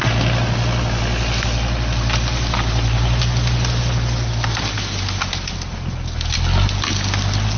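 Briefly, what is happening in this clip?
Log skidder's engine running under load as it drags a log: a steady low drone with occasional sharp knocks.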